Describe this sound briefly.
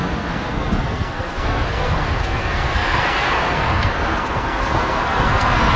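Road traffic beside a busy town street.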